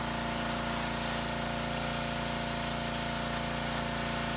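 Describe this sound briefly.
Pressure washer running steadily, with the hiss of its water jet spraying against brick.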